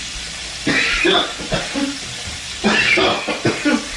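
Food frying in a pan on the stovetop, a steady sizzle, with two short bursts of indistinct human voice about a second in and again about three seconds in.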